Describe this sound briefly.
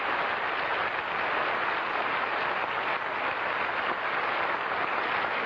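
Studio audience applauding steadily, just as the band's final chord breaks off.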